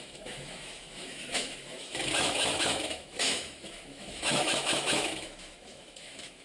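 Airsoft electric guns firing: two short runs of sharp rattling clacks, with a single clack between them.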